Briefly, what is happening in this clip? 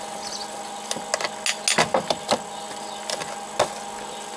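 Doser-type espresso grinder running steadily as it grinds coffee beans.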